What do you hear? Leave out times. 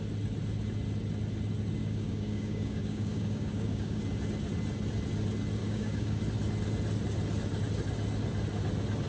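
Case combine harvester running steadily while cutting soybeans, its diesel engine giving a deep, even drone over the noise of the threshing.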